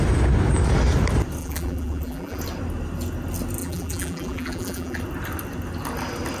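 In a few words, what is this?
pouring water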